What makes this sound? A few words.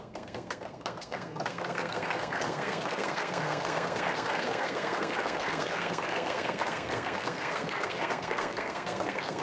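applause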